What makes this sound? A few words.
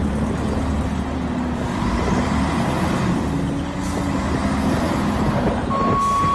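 reversing alarm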